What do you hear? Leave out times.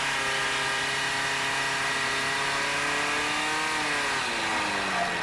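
Portable fire pump's engine running flat out at a steady high speed, driving water through the attack hoses.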